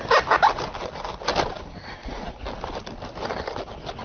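Crisp cabbage leaves crinkling and rustling as a hand pushes in under the wrapper leaves toward the stalk, with a louder burst of crinkling about half a second in and another about one and a half seconds in.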